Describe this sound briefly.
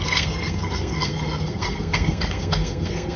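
Coil whisk stirring thick cocoa pudding cream in a stainless steel pot, with many small irregular scrapes and ticks of the wire against the pot, over a steady low hum.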